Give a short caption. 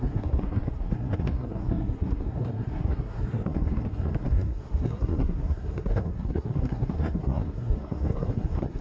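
Wind buffeting a GoPro's microphone at cycling speed: a loud, steady, low rumble.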